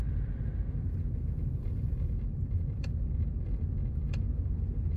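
Steady low rumble of road and engine noise heard from inside a moving vehicle's cabin. Two light ticks come about three and four seconds in.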